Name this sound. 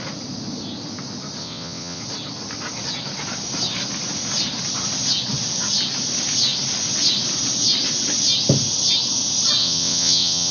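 animal call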